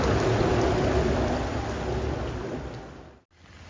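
Steady rain falling on the pool water and patio: an even hiss that fades and cuts out about three seconds in.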